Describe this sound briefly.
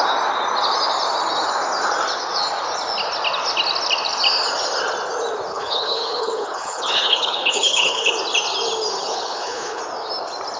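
Small birds twittering and singing in quick high-pitched phrases throughout, over a steady background hiss.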